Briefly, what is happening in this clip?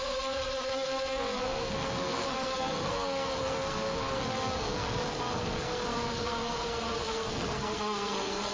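Brushless motors and propellers of a ZMR250 racing quadcopter (2204 2300kv motors), heard up close from its onboard camera: a steady buzzing whine whose pitch wavers with the throttle.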